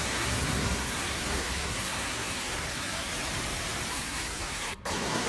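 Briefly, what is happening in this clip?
Steady, even hiss of rain and rushing floodwater in flooded streets.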